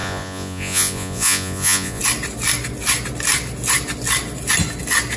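Hand-twisted pepper mill grinding pepper, a short dry crunching click with each twist, about two to three a second, starting a little over a second in.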